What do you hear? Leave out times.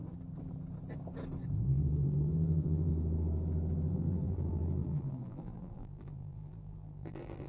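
Ford Explorer Sport Trac's 4.0 L V6 running at low speed, heard inside the cab.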